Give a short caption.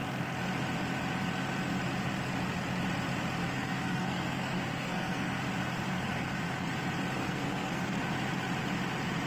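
Fiat 480 tractor's three-cylinder diesel engine running steadily, powering a thresher that is being fed bundles of cut crop, the engine and threshing drum making a constant loud drone.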